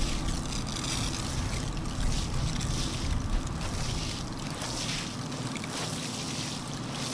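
Outdoor wind rumbling on the microphone, easing about halfway through, over a steady hiss.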